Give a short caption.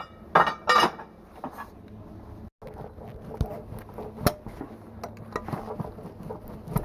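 Scattered clinks and taps of metal hand tools being handled during tire puncture repair.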